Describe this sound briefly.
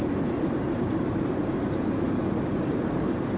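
Steady engine drone mixed with the rush of water and wind, as heard from a boat under way close alongside a bulk carrier's hull.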